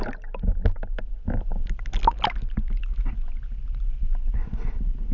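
Water sloshing, splashing and gurgling against an action camera in its waterproof housing as it bobs at the surface and dips under, with irregular splashes over a steady low rumble.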